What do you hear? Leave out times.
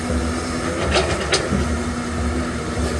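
Caterpillar 320D hydraulic excavator working.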